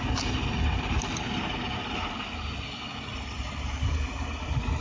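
Outboard motor of a small fishing boat running steadily as the boat moves off across the water, heard as a low rumble.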